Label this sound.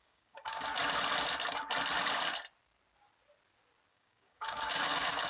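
sewing machine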